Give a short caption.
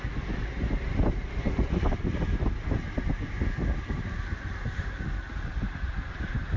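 Motorbike engine running on the move, with heavy wind buffeting on the microphone.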